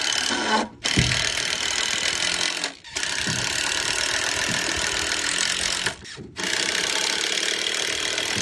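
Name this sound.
drill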